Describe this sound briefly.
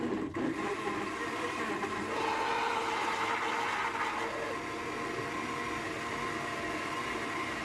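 Electric countertop blender running, blending avocado with milk and honey into a juice. The motor runs steadily.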